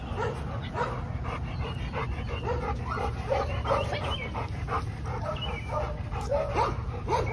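A dog giving a string of short whines and yips, several sliding upward in pitch, over a steady low rumble.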